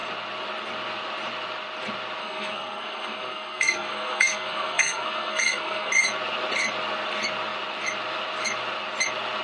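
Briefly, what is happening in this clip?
Milling machine spindle running with a steady hum while a hand-fed boring bar cuts around the outside of an Ironhead cylinder head's exhaust spigot.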